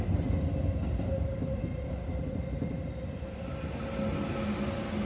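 Seibu Railway commuter train running on its rails, heard from inside the front car: a steady rumble of wheels and running gear, with steady whining tones growing clearer about two-thirds of the way in.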